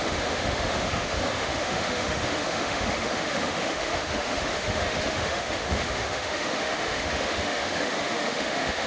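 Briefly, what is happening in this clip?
Rushing of fast river rapids, a steady spread of water noise, with low gusts of wind buffeting the microphone.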